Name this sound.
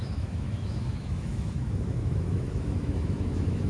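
traffic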